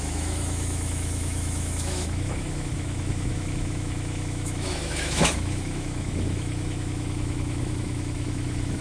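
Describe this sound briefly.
Takeuchi TB216 mini digger's diesel engine idling at low tickover, its note dipping under load while the auxiliary hydraulics hiss during two lifts of the post driver's weight.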